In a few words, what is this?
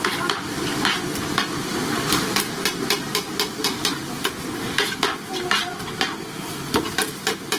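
kitchen utensils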